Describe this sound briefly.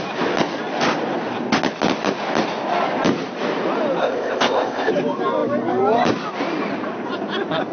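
Aerial fireworks bursting in a continuous barrage.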